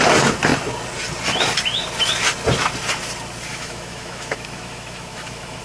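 Knocks and shuffling in the first second, then a bird chirps three times, each chirp rising. About two and a half seconds in, a pickup truck's cab door thumps shut, followed later by a single small click.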